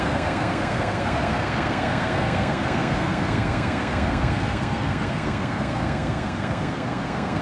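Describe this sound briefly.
Steady noise of wind and small waves on open sea water, with wind buffeting the microphone.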